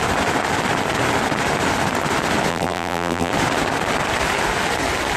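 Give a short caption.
Steady rain falling over trees, a dense even patter of countless drops.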